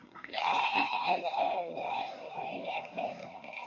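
A woman making one long raspy, wavering vocal sound, not words, starting about half a second in and lasting about three seconds.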